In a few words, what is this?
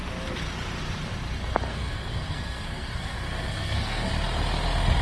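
car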